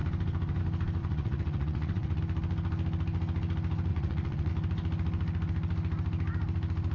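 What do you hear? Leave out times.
Small wooden boat's engine running steadily under way, a loud, even drone.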